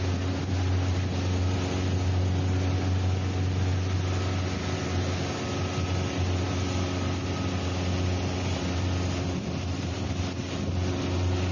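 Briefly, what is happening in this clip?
Small motorboat's engine running steadily under way, a constant low hum, with rushing wind and water noise over it.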